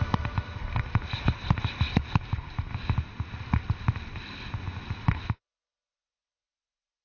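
Skiing run heard through a helmet-mounted camera's microphone: wind buffeting the microphone and skis chattering over hard snow, a low rumble with many irregular knocks. It cuts to silence about five and a half seconds in.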